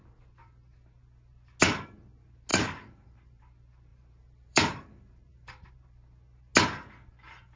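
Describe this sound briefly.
Blacksmith's hammer striking hot steel on an anvil while forging a fishing gig.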